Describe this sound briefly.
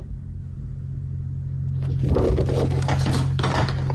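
Printed paper sheets being handled and swapped.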